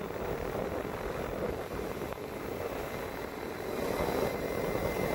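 Three-phase Lennox heat pump condenser running, its outdoor fan blowing a steady rush of air up through the top grille, growing a little louder about two-thirds of the way in.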